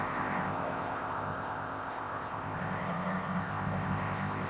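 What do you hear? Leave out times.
Vehicle noise, a steady rumble and rush that swells and fades several times.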